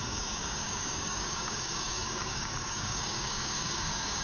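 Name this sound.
spray gun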